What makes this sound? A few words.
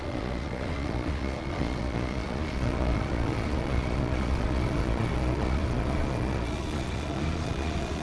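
machinery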